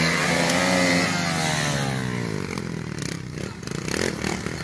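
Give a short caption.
Trials motorcycle engines revving in repeated throttle blips, the pitch rising and falling with each burst as the bikes are ridden over obstacles.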